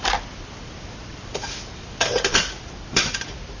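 Light metal clinks and clacks of an anodised aluminium tea kettle being handled, its lid set in place and wire handle taken up. One click comes near the start, a quick cluster of clacks about two seconds in, and one more sharp click near the end.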